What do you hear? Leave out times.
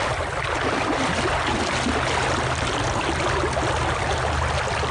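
Water rushing and splashing as a bird-style tuna spreader bar and its squid teasers are pulled through shallow water, a steady wash with a few sharper splashes.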